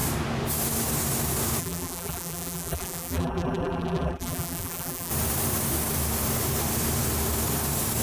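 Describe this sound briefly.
Gravity-feed spray gun hissing steadily as compressed air sprays clear coat onto a car door panel.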